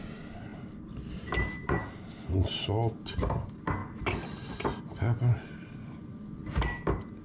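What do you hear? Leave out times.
Scattered clinks and knocks of kitchenware: jars, utensils and a glass baking dish handled on a stone counter. There are a dozen or so sharp taps at uneven intervals, a few of them with a short ring.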